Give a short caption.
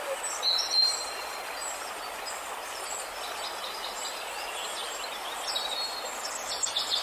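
Steady rush of a shallow forest stream, with birds chirping over it and one bird giving a run of low, repeated hoots.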